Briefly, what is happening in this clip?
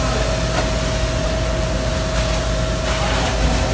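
Market stalls burning: a steady rushing roar of the fire with a few faint crackles and pops, and a thin steady high tone running underneath.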